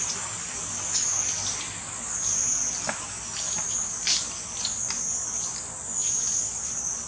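Steady high-pitched insect chorus in the forest, swelling and easing in a slow pulse about once a second, with a few short ticks and rustles scattered through it.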